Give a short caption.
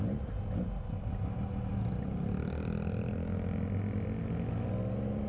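On-board sound of a Benelli Café Racer 1130's three-cylinder engine running as the bike rides along, its note rising and falling with light throttle.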